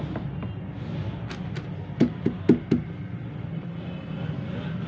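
Plastic toner cartridge parts being handled: a few light clicks, then four sharper knocks in quick succession a little after two seconds in, over a steady low hum.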